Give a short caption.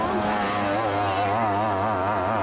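Outlaw dirt kart engines running at racing speed. The pitch repeatedly drops and climbs back up as the karts slow for the turns and accelerate out of them.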